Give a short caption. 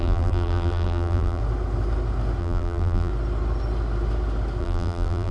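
Car engine idling steadily, a continuous low rumble.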